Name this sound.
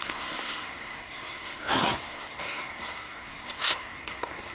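dog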